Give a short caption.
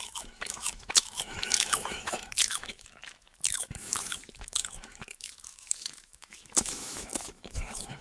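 Close-miked chewing of soft fried German quark balls, with loud wet mouth smacking and a dense, irregular run of clicks and smacks.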